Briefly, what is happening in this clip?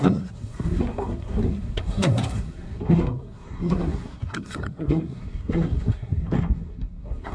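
Wind rumbling on the microphone, with irregular knocks and rattles in an aluminum jon boat as a redfish is reeled in and lifted aboard.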